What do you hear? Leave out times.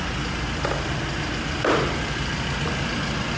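Footsteps on a bare concrete and tile floor.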